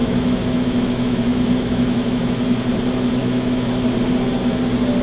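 A steady low machine hum with a faint hiss, even throughout with no clicks or changes.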